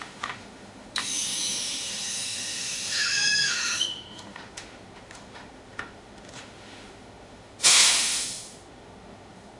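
Pressurised CO2 rushing from a large tank through a refill adapter into a SodaStream cylinder: a loud hiss with a squealing whistle that runs for about three seconds and then stops. A few seconds later a short, loud burst of hiss fades out within a second as gas is vented from the adapter's bleed screw.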